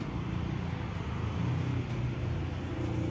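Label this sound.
motorcycle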